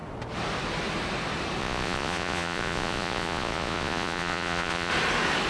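Steady rushing noise, even and without pitch or rhythm, that starts abruptly about half a second in.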